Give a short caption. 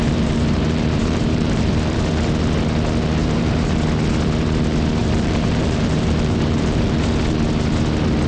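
Single-engine seaplane in level flight: the piston engine and propeller drone evenly on a few steady low tones, with wind rushing over the microphone mounted outside under the wing.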